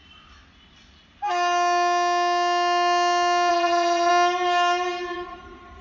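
WAP-7 electric locomotive's horn sounding one long, steady blast. It starts sharply about a second in, holds for about three seconds, then tails off.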